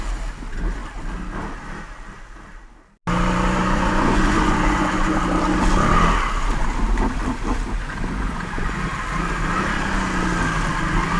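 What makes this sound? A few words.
ATV engine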